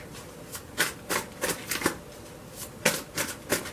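A deck of tarot cards being shuffled by hand: a run of short, sharp card slaps, uneven, roughly three a second.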